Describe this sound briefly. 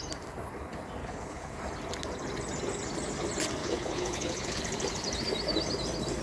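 Woodland birds chirping and trilling.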